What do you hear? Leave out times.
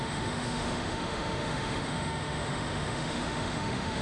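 Electric motor and pusher propeller of a radio-controlled foam plane in flight, picked up by a camera mounted on the plane: a steady whine over a constant rush of wind.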